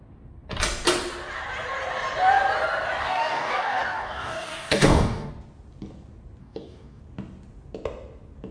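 A door knocks sharply about half a second in, a noisy sound with wavering tones follows for about four seconds, and the door slams shut loudly about four and a half seconds in. A few faint taps follow.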